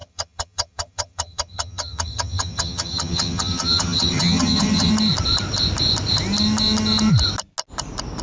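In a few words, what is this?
clock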